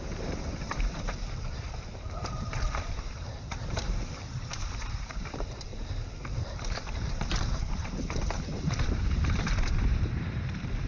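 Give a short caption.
Mountain bike ridden down a dirt downhill trail: a steady rumble of tyres and wind on the microphone, with frequent clatters and knocks from the bike over rough ground.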